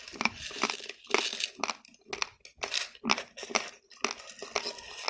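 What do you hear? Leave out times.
Raw long-grain basmati rice being chewed: a dense run of short, dry crunches.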